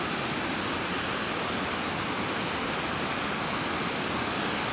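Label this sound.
river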